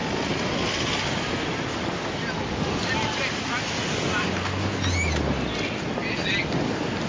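Wind buffeting the microphone over open-air river ambience, with a few short high chirps in the middle and a brief low hum about four and a half seconds in.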